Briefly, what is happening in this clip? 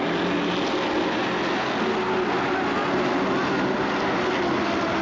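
Engines of a field of pickup-bodied race trucks running laps on a dirt oval, a steady drone with no break.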